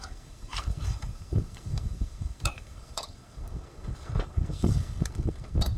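Low, gusty wind rumble on the microphone, with scattered clicks and taps of hands and a steel spoon against stainless steel bowls as palm pulp is worked into flour by hand.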